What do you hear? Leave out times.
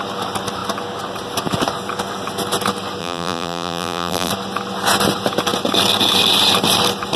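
Crinkling and rustling of reflective bubble-foil insulation being handled and pressed down by hand, with scattered small clicks and taps.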